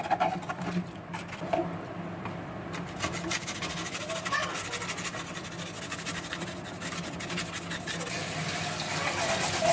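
Brushes scrubbing a mini TV's plastic cabinet parts in a basin of soapy water, a run of quick scratchy strokes that grows a little louder near the end.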